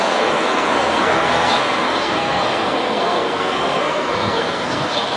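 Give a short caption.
Steady outdoor city background noise, with small birds chirping faintly now and then.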